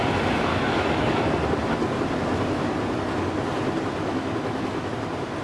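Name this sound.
freight train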